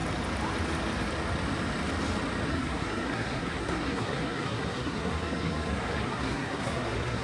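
Steady low rumble of town traffic and vehicle engines, with a few faint ticks.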